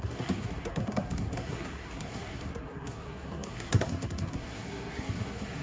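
Typing on an Apple MacBook Pro M1's scissor-switch keyboard: a run of quick, irregular soft key clicks, with one louder tap about three and a half seconds in.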